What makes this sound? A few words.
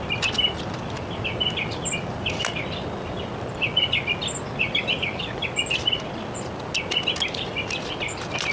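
bird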